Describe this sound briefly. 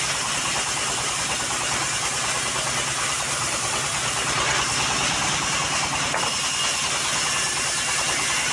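Engine-driven homemade mobile band sawmill running steadily, its engine hum under the hiss of the band blade ripping lengthwise through a log.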